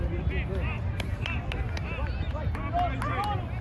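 Spectators' voices calling and cheering at a distance across a youth soccer field, over a steady low rumble. A few sharp clicks or taps sound about one and a half seconds in and again around three seconds.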